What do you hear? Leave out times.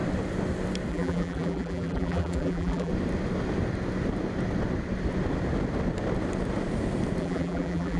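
Motorcycle cruising on a highway: a steady engine drone under heavy wind rush on the microphone.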